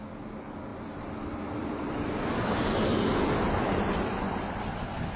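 Road traffic on a highway: a vehicle's tyre and engine noise swells to a peak about two and a half seconds in as it passes close by, then fades.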